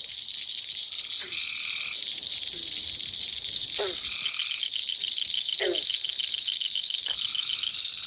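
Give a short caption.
Frogs calling at a pond at night.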